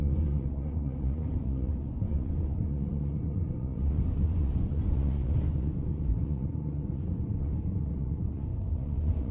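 Cabin sound inside a moving Alexander Dennis Enviro 300 single-deck bus: the engine and drivetrain running with a steady low rumble and road noise, with faint steady tones running through it. The road noise rises briefly about halfway through.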